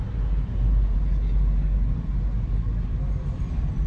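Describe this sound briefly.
Sci-fi space station ambience: a deep, steady low rumble of machinery with a faint murmur of voices in the background.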